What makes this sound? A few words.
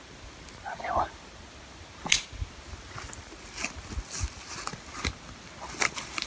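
click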